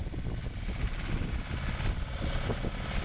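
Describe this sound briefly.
Pasquali small tractor's engine chugging steadily under load as its hydraulically mounted snow blade pushes snow.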